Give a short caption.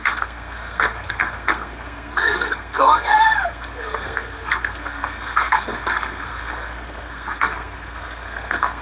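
A video played back through a small speaker and re-recorded: high-pitched yelling voices with sharp cracks and knocks throughout, as a game console is being smashed.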